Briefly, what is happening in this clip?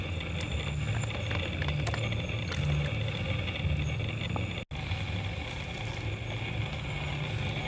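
A stick poking and scraping in a small hole in bare rock, heard as scattered small clicks over a steady high-pitched hum and a low rumble.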